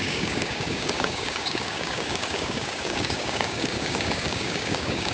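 Steady rushing noise of rain and surf breaking on the beach, with no distinct events.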